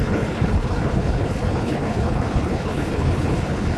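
Steady background noise through the microphone: a low rumble with a faint hiss, no speech.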